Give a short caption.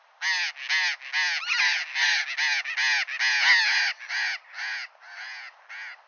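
Burrowing parrot calling.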